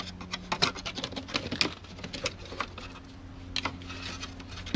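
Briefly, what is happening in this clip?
Plastic dashboard trim and vent parts of a 1995 Mercedes-Benz C280 (W202) being pried and handled with a small screwdriver: scattered clicks, scrapes and rattles.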